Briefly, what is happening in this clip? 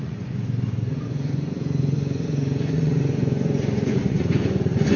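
A vehicle engine running with a steady low hum that grows gradually louder.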